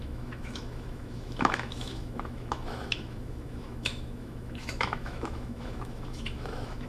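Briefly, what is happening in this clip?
Close-up chewing and smacking while eating steamed blue crab and shrimp.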